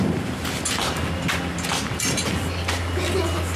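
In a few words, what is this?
child laughter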